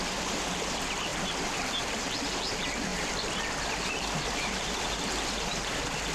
Lithuania, river Sventoji
the spot where river Sventoji meets with river Vyzuona